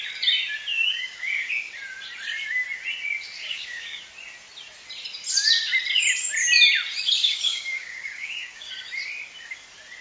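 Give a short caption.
Many small birds chirping and singing over one another, in quick high clusters with short lulls in between.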